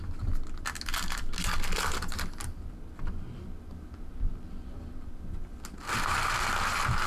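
Trading cards handled and knocked against a tabletop, giving short clicks and rustles, then a longer stretch of crinkling, tearing packaging near the end.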